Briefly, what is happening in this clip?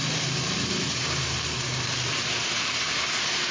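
Chicken broth poured from a carton into a hot pan of cooked chicken, sizzling steadily as the liquid hits the pan.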